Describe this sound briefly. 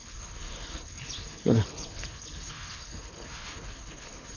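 Steady high-pitched insect drone in the background, with faint scattered clicks and rustling.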